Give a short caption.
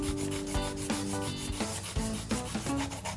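Coloured pencil shading rapidly back and forth on paper in quick, continuous rubbing strokes.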